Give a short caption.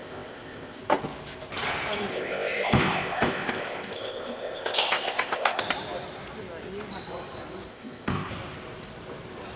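A basketball bounces on a wooden sports-hall floor with a hall echo: single knocks during the free throws.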